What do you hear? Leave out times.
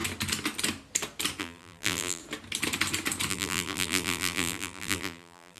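Fast typing on a Das Keyboard mechanical keyboard: a rapid stream of key clicks in three runs with two short pauses.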